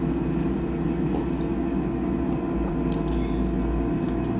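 Steady hum of a running appliance motor, with a fixed tone over a low rumble. A few light clinks of cutlery on a plate come about one and a half and three seconds in.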